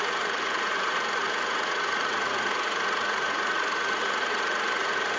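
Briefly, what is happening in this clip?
8mm film projector running steadily, its motor and film mechanism giving an even mechanical noise with a constant high whine.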